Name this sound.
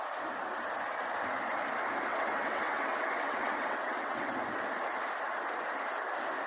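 rain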